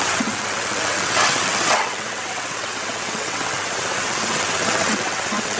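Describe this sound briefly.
Steady rushing of a shallow river running over rocks.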